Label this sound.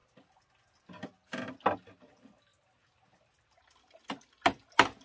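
hammer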